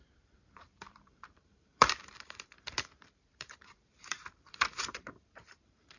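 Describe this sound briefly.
Plastic Blu-ray and DVD cases being handled: scattered sharp clicks and snaps of the cases opening and closing.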